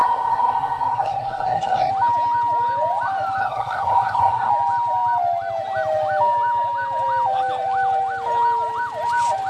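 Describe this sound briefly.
Several patrol-vehicle sirens sounding at once.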